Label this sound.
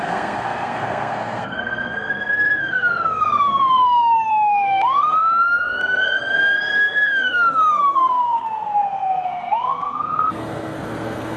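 siren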